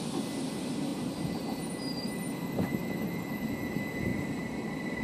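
Stadler FLIRT electric commuter train pulling away from the platform: a steady rumble of wheels on the rails with a thin high electric whine from its drive that grows a little stronger near the end.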